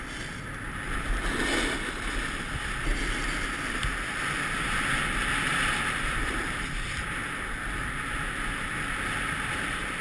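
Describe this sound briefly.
Snowboard sliding down a groomed slope: a steady hissing rush of the board on the snow, with wind buffeting the helmet camera's microphone.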